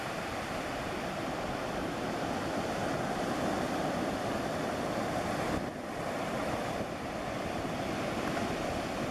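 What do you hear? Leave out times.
Ocean surf breaking and washing ashore in a steady rush, with wind buffeting the microphone.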